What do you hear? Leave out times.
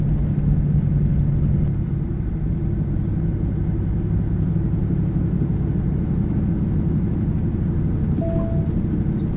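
Caterpillar C-15 Acert diesel of a Peterbilt 379 running steadily while the truck drives down the road, heard inside the cab as a constant low engine hum mixed with road noise.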